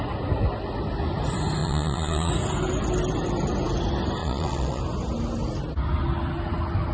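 Heavy truck passing on a road: a steady low engine rumble with tyre and road noise. The sound changes abruptly about five and a half seconds in.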